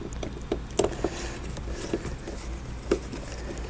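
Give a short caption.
Screwdriver backing a screw out of a zero-turn mower's control-panel cover.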